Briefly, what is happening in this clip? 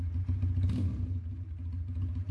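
Benelli Patagonian Eagle 250's two-cylinder engine idling steadily, its carburettor idle screw turned up after it stalled at too low an idle.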